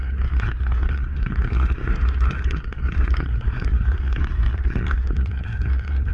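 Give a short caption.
Motorcycle riding at road speed: a steady engine note under heavy wind rumble on the bike-mounted camera's microphone.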